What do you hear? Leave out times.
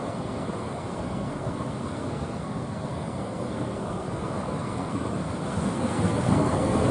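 Sea surf washing on the beach, with wind on the microphone.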